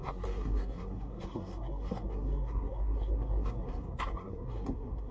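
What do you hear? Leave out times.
Outdoor pickup basketball play: a steady run of sharp knocks from the ball bouncing and hitting the rim and from players' feet, with a few short high squeaks over a steady low rumble.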